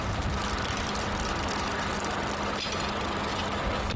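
A diesel truck engine idling, a steady low hum under outdoor background noise; the hum drops away shortly before the end, with a single tick near the end.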